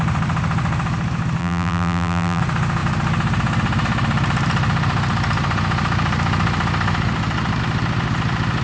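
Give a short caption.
Homemade tractor's engine running steadily as it pushes and spreads soil with its front blade.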